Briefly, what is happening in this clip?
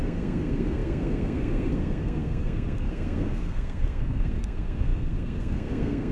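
Steady wind noise on the microphone from the airflow of a tandem paraglider in flight, a loud rumble with no breaks.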